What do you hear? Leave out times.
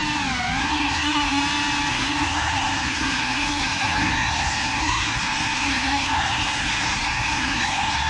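FPV cinewhoop drone (GEPRC CineLog 35) in flight, its brushless motors and ducted propellers giving a steady whine. The pitch swings up and back down a few times as the throttle changes.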